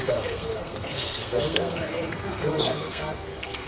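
Insects chirping in repeated high-pitched trills, each lasting about half a second to a second, with faint distant voices underneath.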